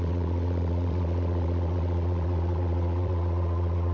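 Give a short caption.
A fishing charter boat's engine running steadily under way, a loud even drone.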